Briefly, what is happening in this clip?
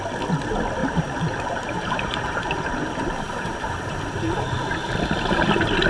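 Underwater sound of a scuba diver breathing through a regulator: a constant rush of water and bubble noise.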